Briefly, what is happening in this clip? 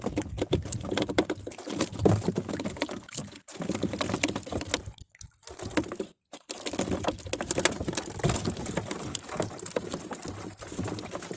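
Water splashing and dripping as a wet fishing handline is hauled in hand over hand, in irregular bursts with a few short pauses.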